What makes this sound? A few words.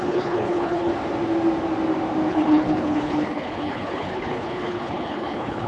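train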